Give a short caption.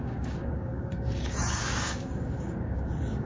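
Got2b Glue aerosol hairspray hissing in two bursts.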